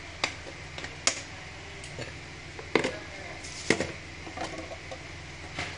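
Kitchen clatter: a handful of sharp knocks and clicks as plastic spice containers are handled, the loudest two about three and four seconds in, over a steady low hum.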